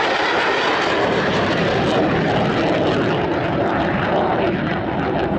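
F-16 fighter jet's engine noise, loud and steady as the jet flies past. The highest hiss thins out after about three seconds as it moves away.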